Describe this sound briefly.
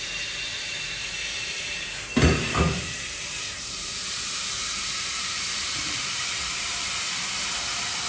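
Kitchen tap running into a stainless steel sink, water splashing onto a bowl of red grapes as they are rinsed by hand.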